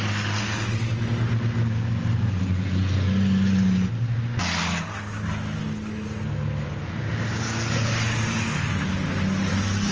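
Racing trucks' turbo-diesel engines running hard as the trucks pass on the circuit. The sound changes abruptly about four and a half seconds in, with a short hiss.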